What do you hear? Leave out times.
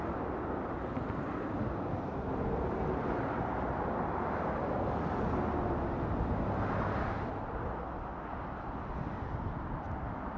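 Road traffic passing on a dual carriageway: a steady hiss of tyres on the road, with the diesel engines of passing lorries and cars coming and going.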